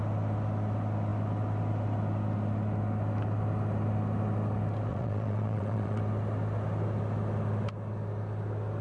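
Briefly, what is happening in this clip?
Diesel engine of a Junttan PM 25H crawler pile-driving rig idling.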